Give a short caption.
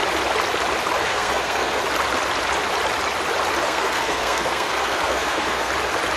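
A creek running: steady, unbroken rushing of flowing water.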